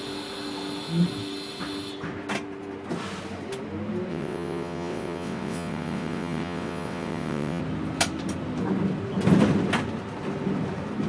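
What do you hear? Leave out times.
City bus engine idling at a stop.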